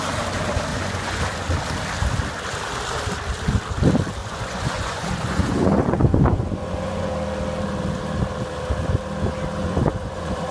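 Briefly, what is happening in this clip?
Tohatsu 9.8 two-stroke outboard motor running steadily under way, with water rushing past the inflatable dinghy's hull and wind buffeting the microphone in irregular thumps.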